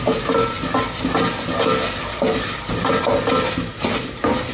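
Wooden spoon stirring spices through hot oil in a stainless steel pot, scraping and knocking against the pan in irregular strokes, with a faint sizzle from the oil still hot though off the heat.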